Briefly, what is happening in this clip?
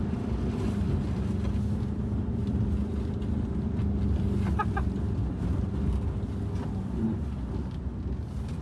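Ford Ranger Raptor's 2.0-litre EcoBlue twin-turbo four-cylinder diesel working hard as the pickup is driven in slides on snow. The engine note falls and climbs again several times.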